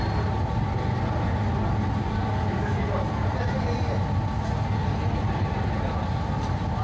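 Steady low hum and hiss of a large store's indoor ambience, with one faint click about halfway through as a putter taps a golf ball on an indoor putting green.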